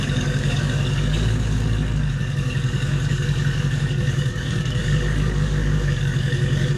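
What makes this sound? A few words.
car engine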